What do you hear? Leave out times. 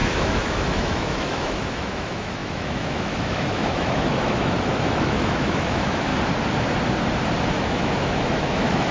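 Pacific Ocean surf breaking offshore and washing up a flat sandy beach: a steady rushing wash that eases slightly a few times and builds again.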